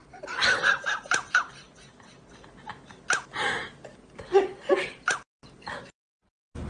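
People laughing in short giggling bursts, broken off about five and a half seconds in; after a moment of silence a steady low hum starts near the end.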